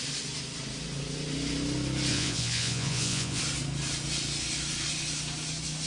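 Car engine running, heard from inside the cabin: a steady low hum that grows louder about a second in, holds through the middle, then eases off slightly.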